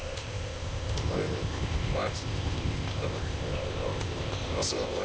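A large SUV's engine idling, a low steady rumble, with indistinct voices over it from about a second in.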